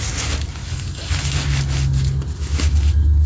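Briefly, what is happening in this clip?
Nylon carry bag and folded pop-up tent fabric rustling and sliding as the tent is pulled out of the bag.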